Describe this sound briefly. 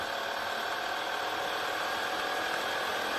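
Rental go-kart engine heard onboard at racing speed, its pitch rising and falling as the kart accelerates out of corners and lifts for the next.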